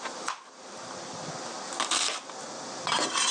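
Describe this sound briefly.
A chef's knife cutting through a raw onion onto a plastic cutting board: several short crisp crunching cuts, each ending in a light knock of the blade on the board.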